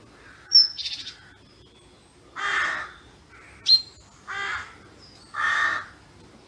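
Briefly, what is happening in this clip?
Birds calling: a string of separate harsh calls.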